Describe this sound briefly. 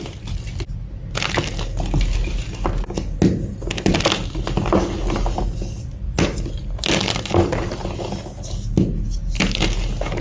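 Gym chalk being crushed and crumbled between bare hands: soft powdery crunches and irregular crackles.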